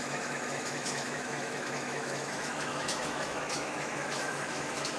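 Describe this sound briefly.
Old Monarch engine lathe taking a heavy roughing cut, 0.300 in deep, on a 3.5-inch 1045 steel shaft with an LNMX carbide insert under flood coolant: steady cutting noise with splashing coolant and a patter of flying chips.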